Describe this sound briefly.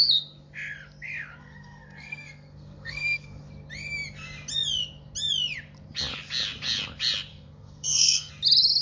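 Caged larks singing: a varied run of rapid chirps, whistles and trills in short phrases broken by brief pauses, over a faint steady hum.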